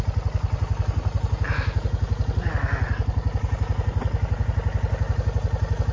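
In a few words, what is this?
ATV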